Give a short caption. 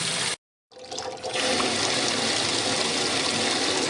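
Water running hard from a laundry-tub faucet into a plastic utility sink.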